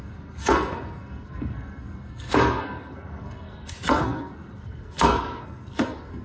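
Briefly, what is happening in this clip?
A sharp kitchen knife chopping down through an apple onto a smartphone's screen protector.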